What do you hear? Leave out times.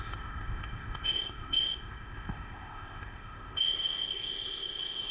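Motorcycle riding in traffic, with a steady wind and road rumble.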